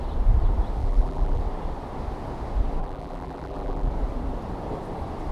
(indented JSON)
{
  "title": "Marina Serra LE, Italia - Marina Serra Parking Open Space 30092015 18.00hr",
  "date": "2015-09-30 18:00:00",
  "description": "Windy afternoon by the sea...",
  "latitude": "39.91",
  "longitude": "18.39",
  "altitude": "8",
  "timezone": "Europe/Rome"
}